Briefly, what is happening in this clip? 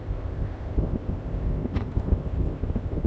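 Wind rushing over the microphone of an e-bike rider moving off-road. Under it is a steady low rumble and frequent small knocks and rattles from the bike rolling over rough trail.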